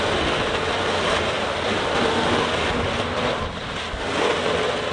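Diesel engine of a John Deere tracked skid loader running as the machine drives away over the dirt, with wind on the microphone.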